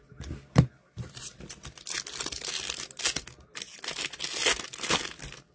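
Foil wrapper of a hockey card pack being torn open and crinkled in the hands: a dense crackling that runs for several seconds. It comes after a single knock about a second in.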